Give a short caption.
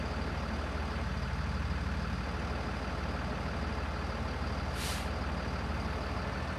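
The diesel engine of a 2007 Freightliner M2 bucket truck runs steadily while it powers the Lift-All hydraulic aerial boom.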